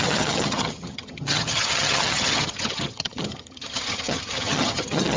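Plastic zip-lock freezer bags crinkling and rustling, with frozen food knocking, as the freezer is rummaged through.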